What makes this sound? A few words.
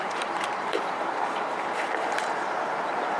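click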